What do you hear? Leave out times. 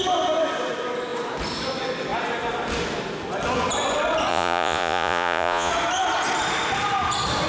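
Basketball being dribbled and bouncing on a wooden gym floor, with players', coaches' and spectators' voices echoing in a large sports hall.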